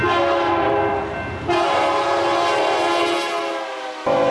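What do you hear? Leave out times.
Locomotive air horns sounding in a quick run of edited clips, each a held multi-note chord over the noise of passing trains.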